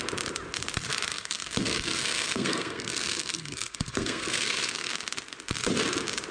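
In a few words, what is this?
firework battery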